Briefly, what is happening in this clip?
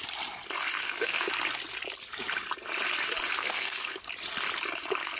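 A mass of small live puti fish flapping and splashing in a wet bamboo basket: a continuous crackling, trickling patter of many tiny wet slaps that swells and eases.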